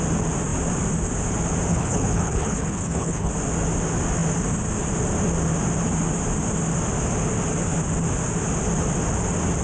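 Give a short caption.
Single-engine propeller airplane in cruise, heard from a camera on its tail: a steady engine and propeller drone with a constant low hum under loud, even wind rush.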